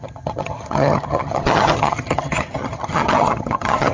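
A cardboard figure box being opened by hand and its clear plastic insert slid out, making irregular scraping and rustling sounds with small clicks, loudest a little under two seconds in.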